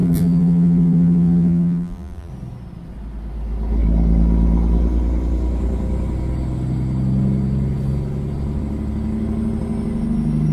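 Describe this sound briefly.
Straight-piped Kenworth semi truck's diesel engine accelerating up through the gears.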